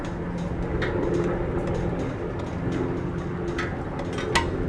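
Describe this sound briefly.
Stadium grandstand collapsing in a demolition implosion, heard from a distance.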